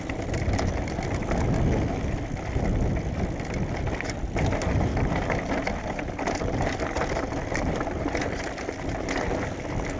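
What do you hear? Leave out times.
Mountain bike descending a dirt singletrack at speed: wind rumbling on the microphone, tyre noise on the dirt, and the bike knocking and rattling over bumps.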